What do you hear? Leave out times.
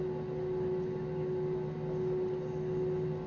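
Airbus A320 airliner's jet engines running at taxi power, heard inside the cabin as a steady drone with a humming tone over it.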